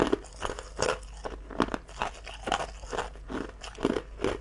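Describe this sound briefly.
Hard ice cubes being bitten and chewed close to the microphone.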